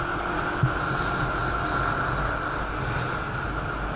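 Motorcycle riding noise heard from a camera on the moving bike: a steady drone of engine, tyres and wind, with a short loud blip just under a second in.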